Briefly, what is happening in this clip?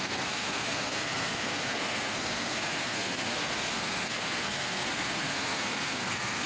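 Steady rushing of muddy floodwater in heavy rain: an even, unbroken noise that does not rise or fall.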